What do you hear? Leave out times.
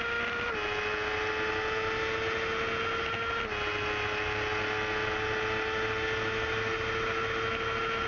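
Kawasaki ZX-6R 636's inline-four engine at full throttle in a roll race, revving up through the gears with a quick dip in pitch at each upshift, over heavy wind noise.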